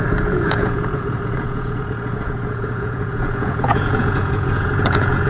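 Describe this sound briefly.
Snowmobile engine idling steadily, with a few short sharp clicks scattered through it.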